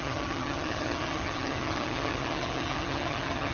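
An engine idling: a loud, steady low drone with no change in speed.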